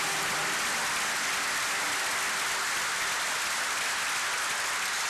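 Audience applauding steadily, a loud, even clatter of many hands.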